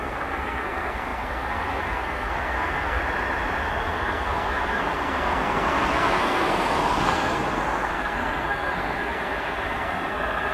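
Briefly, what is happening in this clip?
Boeing 737-800 with CFM56-7B turbofan engines climbing away after takeoff.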